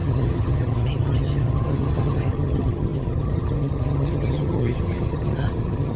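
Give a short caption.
Scania Enviro400 double-decker bus's diesel engine heard from inside the passenger saloon, pulling away and running under load with a deep steady rumble.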